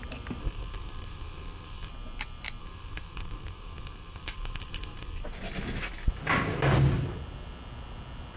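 Small irregular clicks of a Torx screwdriver working at the cover screws of a plastic-cased ABS brake control module, followed about six and a half seconds in by a louder knock as the module is set down on the wooden bench.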